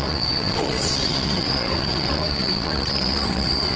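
Crickets trilling in one steady, high-pitched continuous tone, over a low rumble.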